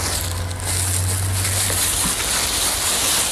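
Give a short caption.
Clear plastic packaging bags crinkling and rustling as a new plastic motorcycle leg shield is handled and slid out of its wrapping.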